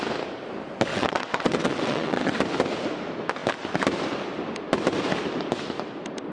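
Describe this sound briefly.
Aerial fireworks display: a dense, continuous barrage of launches and shell bursts, with many sharp bangs in quick succession over a steady rushing noise.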